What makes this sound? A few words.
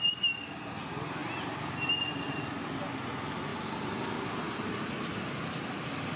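chirps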